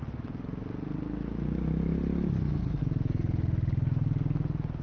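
A motor vehicle passing close by: its rapidly pulsing engine grows louder, peaks about three to three and a half seconds in, and fades away, the engine note dropping as it goes past.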